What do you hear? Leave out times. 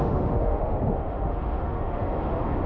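Rushing whitewater rapids churning around a kayak, heard up close with wind buffeting the microphone and bursts of hissing spray.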